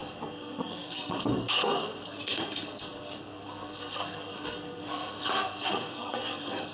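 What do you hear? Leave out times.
Metal spoon scraping and clinking against an aluminium pot as chicken is stirred into fried masala. It starts as scattered clinks.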